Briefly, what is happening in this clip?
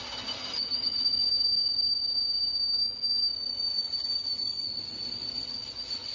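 Metal lathe cutting a high-strength steel gear blank. The tool squeals with a high, steady tone as it peels off chips, over the lathe's running noise.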